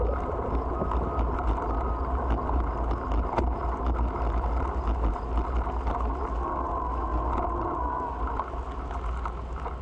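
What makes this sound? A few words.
bicycle riding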